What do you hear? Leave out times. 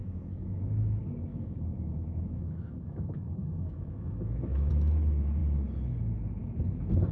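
Steady low rumble of a car driving, heard from inside the cabin.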